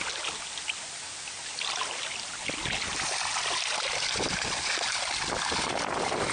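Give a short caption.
Shallow pond water splashing and sloshing around a Great Dane puppy's legs as it stands and wades.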